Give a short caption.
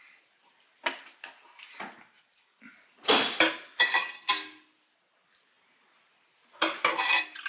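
Kitchen utensils and cookware clinking and scraping as food is plated.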